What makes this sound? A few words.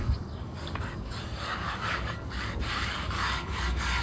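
rag wiping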